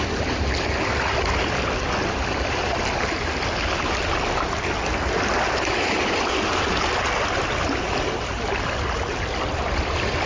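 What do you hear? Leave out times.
Small sea waves washing onto a pebble beach.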